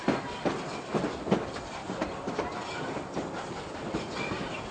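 Steam-hauled passenger train in motion: the carriage wheels clack over the rail joints in a quick, uneven run of knocks, loudest in the first second and a half, over a steady running rumble.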